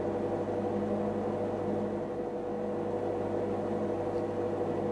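Steady mechanical hum with several held tones under an even hiss, unchanging throughout.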